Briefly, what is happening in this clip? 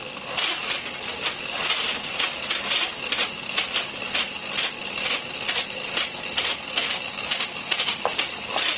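LEGO Technic car's motor-driven V8 piston engine and automatic clutch running, plastic parts clattering rapidly over a steady whine.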